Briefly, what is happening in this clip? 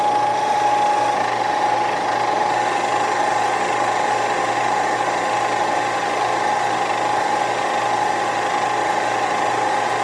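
Mini metal lathe running, its spindle motor and gears giving a steady whine while it turns an aluminium bar.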